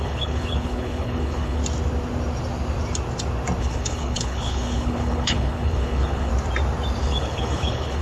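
Light clicks and knocks of kindling sticks being set into the firebox of a Pomoly Dweller Max 2.0 steel wood stove, a few scattered single taps with a small cluster about three seconds in. Under them runs a steady low rumble.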